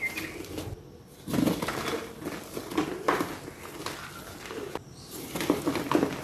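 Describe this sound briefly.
Black-dyed gym chalk block with white paste crushed and crumbled by hand: crunchy, powdery crackling in clusters of strokes.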